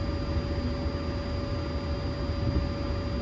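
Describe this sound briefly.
Steady cockpit noise of a Boeing 737-800 rolling slowly onto its stand with the engines at idle: a constant low rumble with a steady whine on top.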